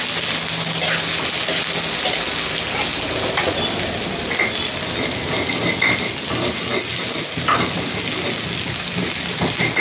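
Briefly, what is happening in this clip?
Sliced onion and shallots frying in hot oil in an aluminium wok.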